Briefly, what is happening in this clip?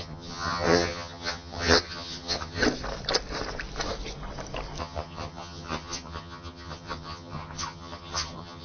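Close-miked eating sounds: biting into and chewing a chewy, spicy red rolled sausage, with many small wet clicks from the mouth.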